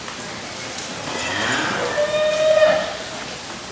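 A heifer moos once: a single long call that starts about a second in and swells to its loudest near the end before it stops.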